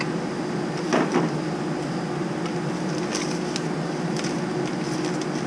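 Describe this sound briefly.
Steady low machine hum with a few sharp clicks of metal parts being handled.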